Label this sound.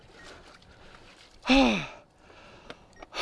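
human breathing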